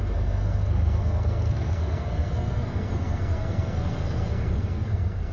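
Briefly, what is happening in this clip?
Semi tractor's MaxxForce 13 diesel engine running at low speed, a steady low drone heard from inside the cab.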